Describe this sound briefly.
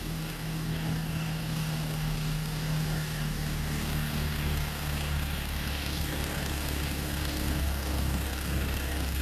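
Freshly rebuilt Opel A20NFT 2.0 turbocharged direct-injection four-cylinder running.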